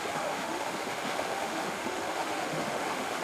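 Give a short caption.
Waterfall pouring onto rocks and rushing over a rocky streambed, a loud steady rush of water.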